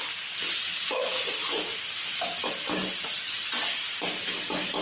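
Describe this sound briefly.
Metal spatula scraping and knocking against a thin metal wok in quick, irregular strokes while minced pork and garlic sizzle steadily in the hot oil.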